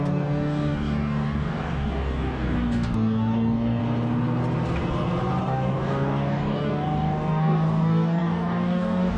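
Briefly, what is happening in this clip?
A four-cylinder tuner race car engine heard from inside the cabin, running under load.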